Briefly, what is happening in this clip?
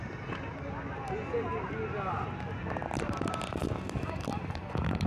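Water-park background of distant children's voices.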